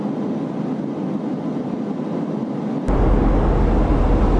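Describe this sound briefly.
Steady in-flight noise inside an Airbus A330-based Voyager tanker: an even rush of air and engines with no distinct tones.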